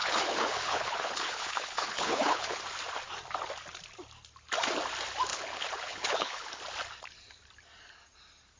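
Water splashing in two long spells with a brief pause between them, dying away about six and a half seconds in.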